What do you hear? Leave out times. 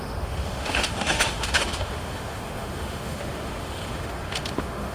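Shared bicycle rattling over bumps in the path.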